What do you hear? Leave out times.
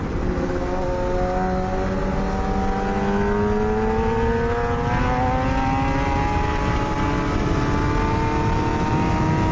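Suzuki GSX-R 1000 inline-four heard onboard at highway speed.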